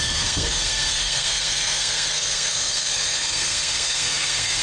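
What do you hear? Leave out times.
Fast Cut SLR cut-off saw running at full throttle, its engine under load as the diamond blade grinds through concrete, with a loud, steady high-pitched hiss of blade on stone.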